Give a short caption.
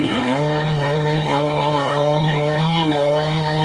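KEIL petrol chainsaw running at high revs while cutting through a thick tree trunk.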